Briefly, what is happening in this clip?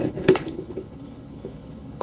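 Handling noise from opening the Sebo vacuum cleaner to get at its post-motor filter: scattered sharp clicks and knocks.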